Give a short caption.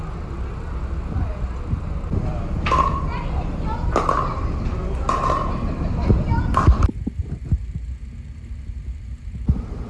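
Pickleball paddles hitting a plastic ball.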